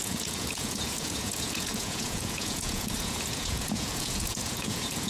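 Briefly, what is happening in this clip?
Steady rain falling, with many sharp taps of single drops landing close by over an even hiss.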